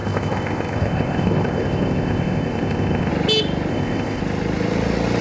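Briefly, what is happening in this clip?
Motorcycle riding along a road, its engine and the rush of travel making a steady noise.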